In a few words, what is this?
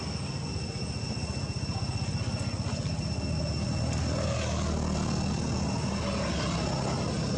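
engine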